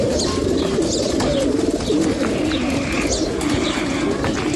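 A flock of young racing pigeons cooing, many low wavering coos overlapping without pause.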